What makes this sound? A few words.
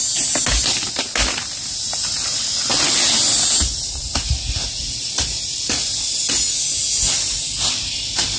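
grass chopping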